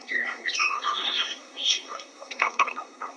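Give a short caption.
Birds chirping in a busy run of short, quick calls, many of them falling in pitch, overlapping throughout.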